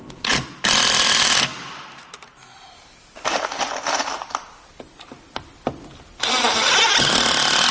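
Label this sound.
power drill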